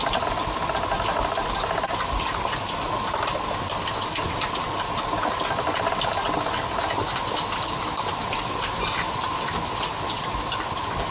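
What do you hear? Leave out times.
Two European badgers crunching and chewing peanuts from a plastic feeding tray, a steady run of small crunches and clicks.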